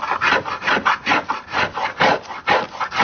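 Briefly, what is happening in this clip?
Hand plane shaving a laminated cedar canoe paddle blade: a run of long scraping cutting strokes with short pauses between them.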